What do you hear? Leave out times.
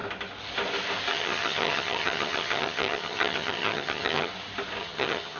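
Wooden spatula stirring a thick mint-coriander chutney paste frying in oil in an aluminium kadai: a steady sizzling hiss with irregular scrapes and light knocks of the spatula against the pan.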